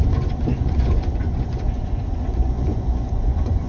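Vehicle running along a rural drive, heard from inside the cabin: a steady low rumble of engine and road noise with faint light rattles.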